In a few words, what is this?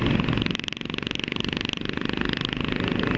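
motorcycle engine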